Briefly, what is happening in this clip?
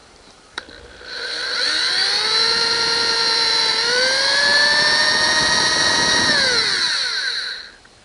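Power drill boring a screw hole into a boat's fibreglass transom.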